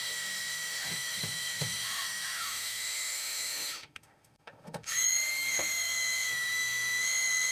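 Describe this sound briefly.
Channellock Rapid Fire cordless power screwdriver turning a screw in metal.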